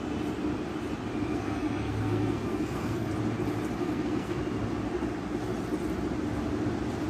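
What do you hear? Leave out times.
A steady low hum and rumble of background noise, with a faint scattering of soft ticks above it.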